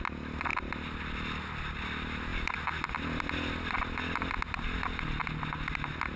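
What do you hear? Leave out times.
Off-road motorcycle engine running along a rough dirt track, its revs rising and falling, with frequent sharp rattles and knocks as the bike jolts over the bumps.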